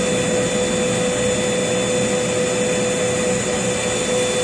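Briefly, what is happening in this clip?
Vacuum cleaner running steadily through its hose: an even rush of air with a constant humming whine.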